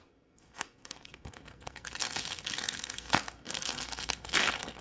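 Foil wrapper of a Topps Platinum football card pack being torn open and crinkled by hand. It starts with a few light clicks, then turns to dense crinkling from about two seconds in.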